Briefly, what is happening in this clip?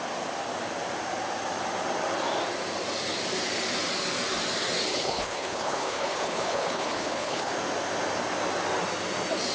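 Two bagged cylinder vacuum cleaners, a Numatic Hetty and a Miele, running together with a steady rushing drone of motors and suction.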